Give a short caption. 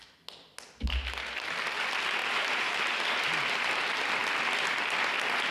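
Audience applauding: a few scattered claps.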